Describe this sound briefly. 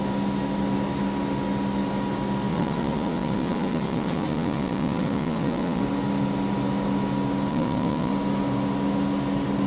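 A steady machine hum with several constant tones over a low hiss, unchanging throughout.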